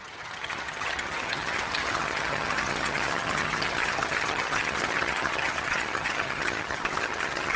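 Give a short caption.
Large audience applauding steadily.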